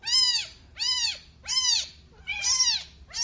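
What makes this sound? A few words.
kitten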